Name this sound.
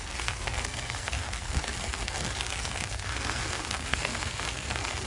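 rain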